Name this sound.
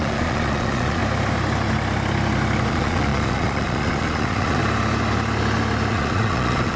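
tractor engine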